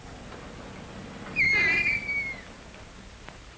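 A single whistle-like tone about a second long, starting sharply about one and a half seconds in and falling slightly in pitch.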